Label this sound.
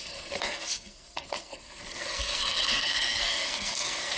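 RC car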